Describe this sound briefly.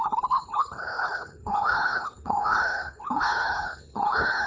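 White-breasted waterhen (ruak-ruak) calling.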